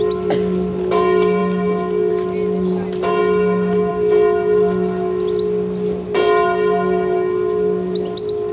Bell from the Cathedral.
Stereo mic, cassette recorder
Avignon, France, 5 August 1991, 14:00